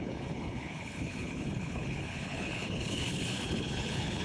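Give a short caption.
Jet engines of a Wizz Air Airbus A320-family airliner on the runway, a steady rumble with a whine.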